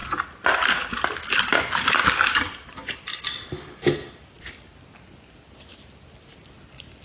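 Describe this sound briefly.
Hands stretching and kneading glossy slime.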